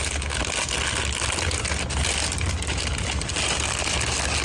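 Plastic wrapper crinkling and rustling as a corn dog is worked out of its individual pouch, a continuous run of small crackles.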